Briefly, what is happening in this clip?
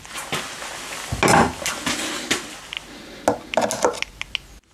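Small metallic clinks and ticks of a screw and screwdriver being worked into the cover of a chainsaw diaphragm carburetor.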